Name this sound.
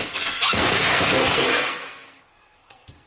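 drill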